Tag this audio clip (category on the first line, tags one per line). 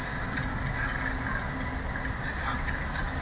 Soundscapes > Nature
alice-holt-forest
Dendrophone
field-recording
natural-soundscape
sound-installation
soundscape
phenological-recording
data-to-sound
raspberry-pi